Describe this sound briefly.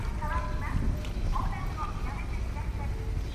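City street ambience: a steady low rumble of traffic, with snatches of indistinct talk from people a few times.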